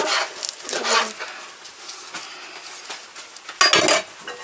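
Kitchen knife chopping fresh herbs on a wooden cutting board: a quick run of soft chops. Near the end the metal knife is set down on the countertop with a short, loud clatter.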